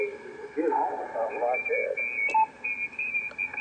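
Single-sideband voice audio from a Yaesu FTdx5000MP receiver on 75 meters: a faint talker, with the garbled, high-pitched squawk of another conversation 2 kHz down bleeding in at the top of the passband. There is a click and a short beep about two and a half seconds in.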